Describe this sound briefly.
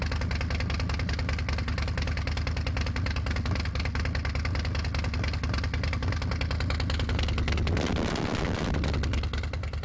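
Harley-Davidson V-twin running through a freshly fitted aftermarket exhaust.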